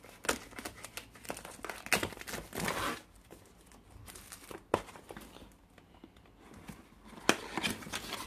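A small folding credit-card knife cutting and tearing clear packing tape and cardboard packaging, with scattered clicks and scrapes of boxes being handled. A longer stretch of tearing comes about two seconds in.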